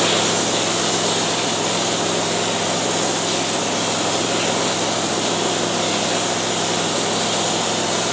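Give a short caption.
Air compressor running steadily with the hiss of air through a texture hopper gun.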